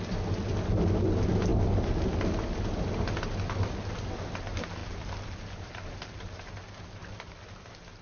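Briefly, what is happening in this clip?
Thunderstorm.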